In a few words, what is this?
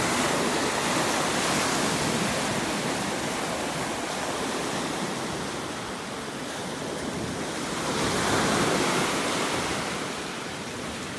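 ocean waves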